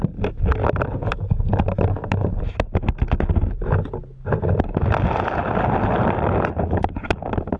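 Paintball markers firing: many sharp pops at uneven spacing over a low rumble, with a rush of noise for about two seconds past the middle.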